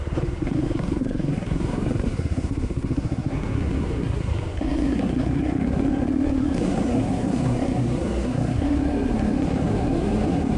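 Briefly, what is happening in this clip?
Motorcycle engine running while under way.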